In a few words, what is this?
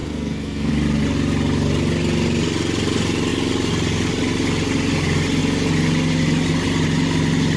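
scooter engine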